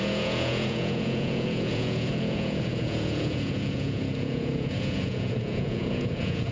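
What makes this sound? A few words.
race car engine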